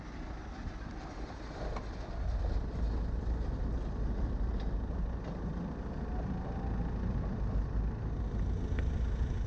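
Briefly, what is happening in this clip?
Busy road traffic close by.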